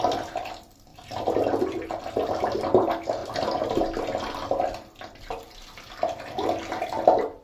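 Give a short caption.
A stream of urine splashing into the water of a toilet bowl.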